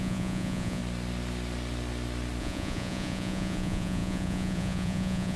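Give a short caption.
Steady electrical hum and buzz with hiss, unchanging throughout: mains hum on the soundtrack of an old videotape transfer rather than any sound from the scene.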